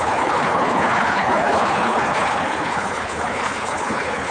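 Amtrak passenger cars rolling past on the rails: a steady noise of wheels on track, growing a little louder between about half a second and three seconds in, then easing.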